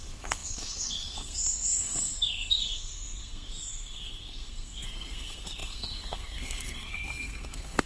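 Small birds singing outdoors, a run of short high chirps and warbled notes throughout, over footsteps with scattered sharp clicks and a steady low rumble underneath.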